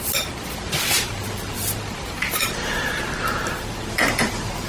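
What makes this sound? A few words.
sanding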